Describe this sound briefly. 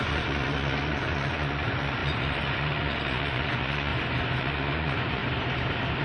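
Heavy diesel engine of a crane recovery truck running steadily with a low, even hum.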